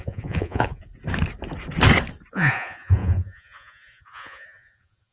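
Irregular knocks, clicks and rustling from handling a small diesel fuel injection pump and metal tools on a cloth-covered bench, with a heavier thump about three seconds in and quieter scraping near the end.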